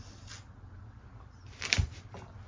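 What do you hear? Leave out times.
Jewelry being handled: a few light clicks of beads and chain.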